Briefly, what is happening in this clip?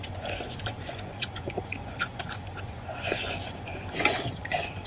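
Close-miked wet eating sounds: chewing and slurping of meat from a spicy broth.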